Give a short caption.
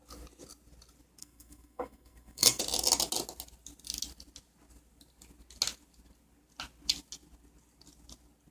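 A small loudspeaker being taken apart by hand with a tool.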